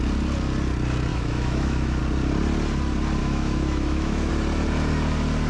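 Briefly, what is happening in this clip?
ATV (quad bike) engine running while riding, its pitch rising and falling with the throttle.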